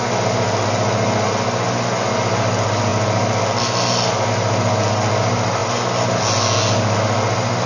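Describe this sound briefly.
Small bench belt sander's motor running with a steady hum.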